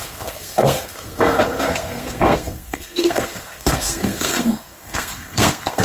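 Irregular knocks and shuffling of a person moving about: handling cookware at a floor-level cooking spot, then walking across a rubble-strewn floor. Two sharper knocks stand out, about half a second in and near the end.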